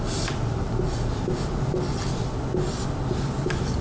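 Marker pen writing on a whiteboard as a skeletal chemical formula is drawn: a few short strokes with small ticks as each line is put down.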